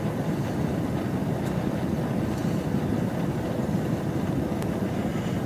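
Steady low rumble and hum inside an Intercités passenger coach standing at a station platform, with a faint constant tone running through it.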